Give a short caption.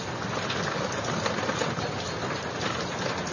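Steady rain falling, with many small scattered drop ticks over an even hiss.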